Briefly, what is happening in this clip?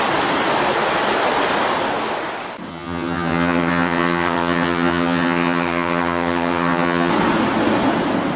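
Busy city street ambience with passing traffic under an elevated railway, in several clips spliced together with sudden changes.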